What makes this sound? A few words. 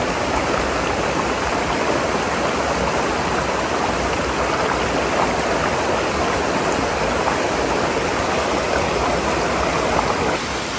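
stream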